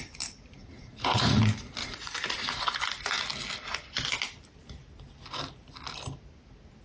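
Small plastic zip bag of screws crinkling and rustling as it is handled and opened, with a sharp crackle about a second in, followed by a few light clicks as carbon-fibre frame plates are handled.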